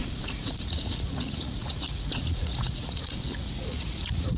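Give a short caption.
Close-miked eating: chewing and biting into crispy chopped-pork sisig, with many small sharp crunches and mouth clicks and a couple of brief low hums.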